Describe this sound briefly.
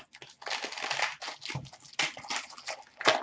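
Plastic wrapping crinkling and tearing in irregular bursts with scattered clicks and taps of cardboard as a sealed trading-card box is unwrapped and opened by hand.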